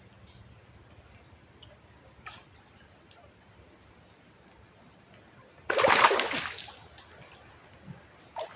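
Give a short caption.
Water splashing and sloshing beside a small boat as a hooked fish is brought to the landing net.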